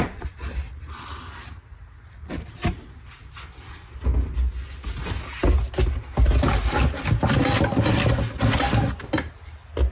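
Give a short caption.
Handling noises from a motorcycle clutch slave cylinder being taken apart: irregular knocks and clicks of metal parts and tools, with stretches of scraping and rubbing.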